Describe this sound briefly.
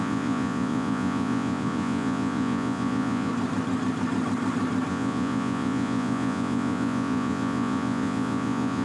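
Yard tractor's diesel engine running at a steady, even speed as it drives the hydraulic hoist that slowly raises the aluminum end-dump box.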